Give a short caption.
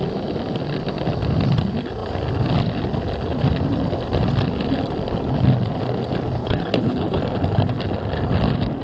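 Plarail battery-powered toy train running on blue plastic track, heard close up from the camera car it pulls: a steady motor whir and wheel rattle, broken by frequent sharp clicks as the wheels cross the track joints.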